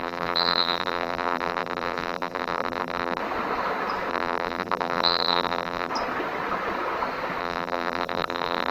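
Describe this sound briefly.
Mountain stream flowing steadily.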